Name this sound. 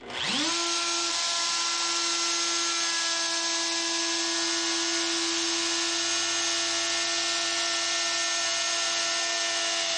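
router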